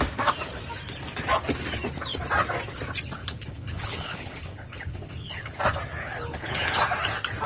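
Backyard chickens clucking, short calls repeating over and over, with a bird flapping its wings close by at the start.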